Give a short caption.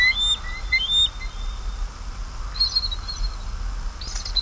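Bald eagles giving thin, high chattering calls in runs of quick piping notes, the calls of a pair warning off intruders near the nest.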